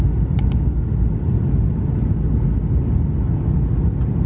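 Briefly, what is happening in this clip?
Jet airliner cabin noise during the approach and landing: a loud, steady rumble of engines and airflow heard from inside the cabin.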